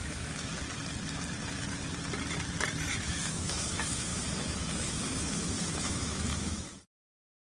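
Steak sizzling in molten lava in a steel trough. The sound cuts off suddenly about six and a half seconds in.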